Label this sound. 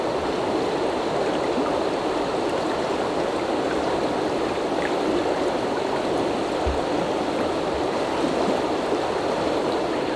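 stream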